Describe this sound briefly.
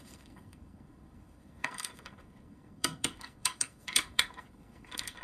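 Hand tools and metal engine parts being handled.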